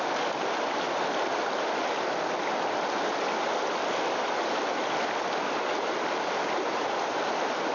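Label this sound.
river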